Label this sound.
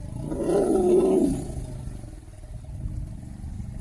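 elephant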